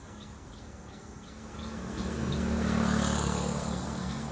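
A vehicle passes on the street: its engine hum swells to a peak about three seconds in and then fades. Under it, a short high chirp repeats about three times a second.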